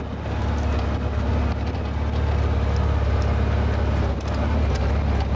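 Off-road mini buggy's engine running under load, getting louder about two seconds in, with sharp cracks and knocks over it.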